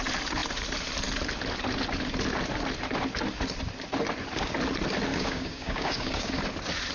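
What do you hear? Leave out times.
Mountain bike riding fast down a rough dirt trail: tyres rumbling over dirt and roots with a constant clatter of knocks and rattles from the bike.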